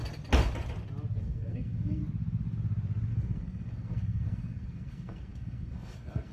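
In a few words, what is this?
cargo box handling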